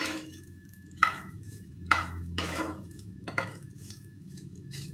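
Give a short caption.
Wooden spatula knocking and scraping against a nonstick frying pan as cooked rice and vegetables are stirred and tossed, in irregular clicks and knocks.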